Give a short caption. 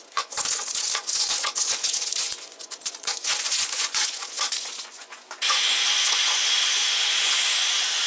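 Handling noise of a resin casting being worked out of a metal cookie-cutter mould.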